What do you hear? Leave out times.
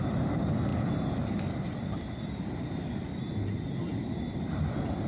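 Steady low rumbling beach ambience that swells and eases slowly, with a couple of faint clicks.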